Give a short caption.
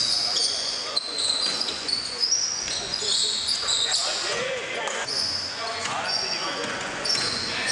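Live sound of an indoor basketball game: sneakers squeaking on the gym floor, the ball bouncing and players calling out, all echoing in a large hall.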